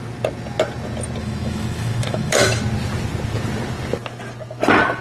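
Needle-nose pliers bending the legs of a cotter pin on a wheel axle: small metallic clicks, then one sharp metallic click about two seconds in and another sudden knock near the end, over a faint low hum.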